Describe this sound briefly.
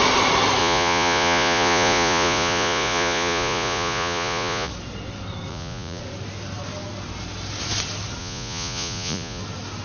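Handheld hair dryer blowing steadily on a customer's hair.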